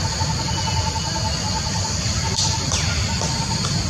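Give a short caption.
Forest ambience: a steady high-pitched insect chorus with a fast, even trill running through it, over a low rumble.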